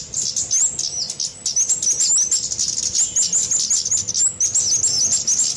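Bird-lure recording of flowerpeckers (cabean) calling: many rapid, high, thin chirps, several a second, overlapping into a dense chatter over a low hum.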